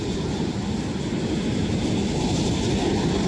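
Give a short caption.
Rough winter sea surf breaking on a sandy beach.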